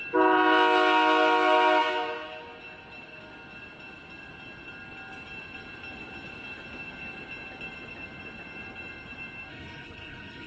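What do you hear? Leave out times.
An ALCO diesel locomotive horn sounds the grade-crossing signal, two long blasts, a short one and a final longer one, as the excursion train approaches a road crossing. A steady ringing runs underneath, and the train rumbles past after the horn stops.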